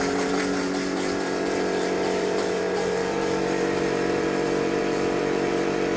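Homemade steam engine running on compressed air at about 8 bar, spinning a bicycle-wheel flywheel at high speed: a steady, even hum that holds one pitch.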